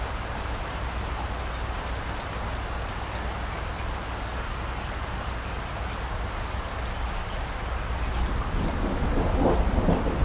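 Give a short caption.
Steady rain hiss.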